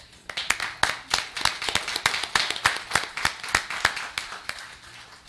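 A small audience applauding with many quick, distinct hand claps that start about half a second in and fade out near the end.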